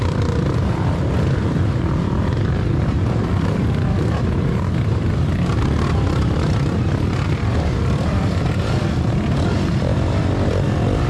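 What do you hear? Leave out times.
Steady, loud drone of many off-road motorcycle engines running together.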